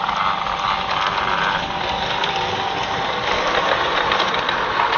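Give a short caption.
G-scale model train running along garden-railway track, its wheels giving a steady rattle with many small clicks over the rails.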